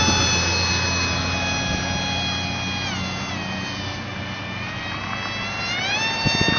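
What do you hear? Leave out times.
Electric motor and propeller of a small radio-control delta plane whining in flight: a high tone with several overtones.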